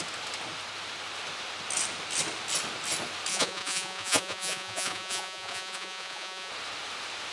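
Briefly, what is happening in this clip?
Steady hiss of rain on the workshop roof.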